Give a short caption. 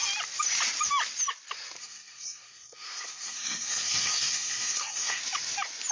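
Hunting dogs whining and yelping in many short high-pitched cries while fighting a honey badger, with rustling and scuffling in the grass.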